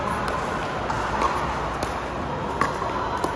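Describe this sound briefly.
Pickleball paddles striking a plastic pickleball in a rally.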